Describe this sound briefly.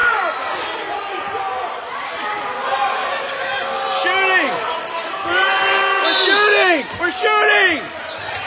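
Game play on a hardwood basketball court.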